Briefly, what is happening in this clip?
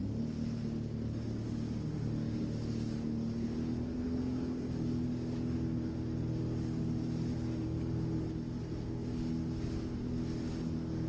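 Jet ski engine running at high revs at a steady pitch.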